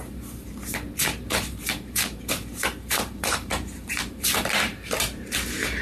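A deck of tarot cards being shuffled by hand: a quiet run of short slaps and clicks, about two or three a second, starting about half a second in.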